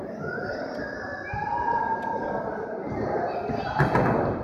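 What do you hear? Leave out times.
Skateboard wheels rolling over a plywood mini ramp, with thuds from the board.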